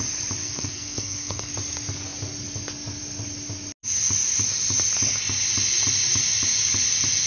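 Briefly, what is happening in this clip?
Puris deep-frying in hot oil in an iron kadai: a steady sizzle with fine crackling.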